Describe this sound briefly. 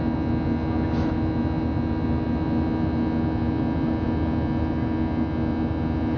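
Boeing 737-800 cabin noise beside the wing in flight: the CFM56-7B engines and rushing airflow make a loud, steady drone with a strong low hum.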